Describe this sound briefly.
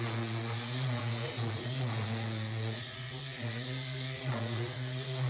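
Air-powered orbital sander with an 80-grit disc running steadily against an aluminum truck hood, a continuous hum that wavers slightly as it is pressed and moved.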